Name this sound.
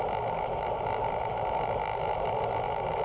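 wind noise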